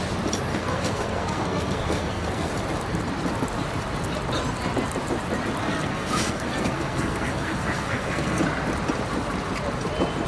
Yungay, Valdivia, Los Ríos, Chili - AMB VALDIVIA HARBOUR LARGE SEA LIONS BIRDS BOAT WET TRAFFIC FAR MS MKH MATRICED
This is a recording of the harbour located in Valdivia. I used Sennheiser MS microphones (MKH8050 MKH30) and a Sound Devices 633.